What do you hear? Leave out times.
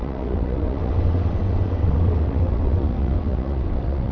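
Street traffic: motor vehicles running and passing in a steady wash of road noise.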